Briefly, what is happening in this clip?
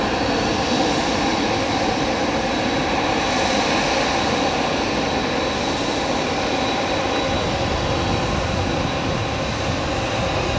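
Boeing 747-400F's four jet engines running steadily at taxi power, a loud whine with several steady high tones.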